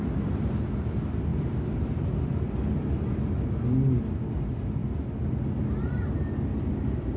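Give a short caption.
A steady low rumble and hum run throughout.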